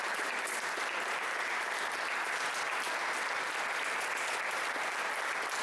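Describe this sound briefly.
A concert audience applauding, the clapping loud and steady throughout.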